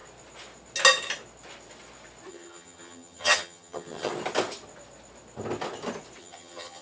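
Dishes and cutlery clinking and knocking at a kitchen sink as they are washed and set down. The loudest is a single ringing clink about a second in, followed by a run of clatters from about three and a half seconds to near the end.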